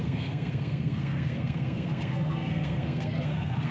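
Outdoor crowd chatter, many overlapping voices of children and adults with no one voice standing out, over a steady low hum.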